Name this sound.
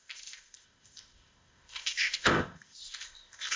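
power tool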